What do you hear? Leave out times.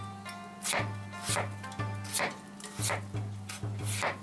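Kitchen knife slicing daikon radish on a plastic cutting board.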